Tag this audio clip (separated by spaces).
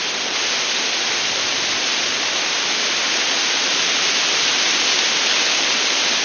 leafy wind through aspens